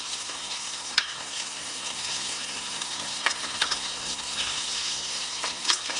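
Olive oil with onion and tomato sizzling in an earthenware cazuela over a gas flame, with a few sharp pops, as cooked crab claws are laid into the hot oil.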